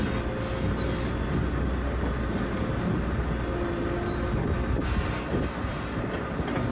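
Komatsu PC210 hydraulic excavator's diesel engine running steadily as the machine crawls forward on its steel tracks during loading onto a lowboy trailer. A few sharp knocks come about four and a half seconds in.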